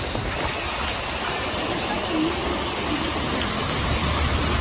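Steady wash of running water from a garden cascade fountain.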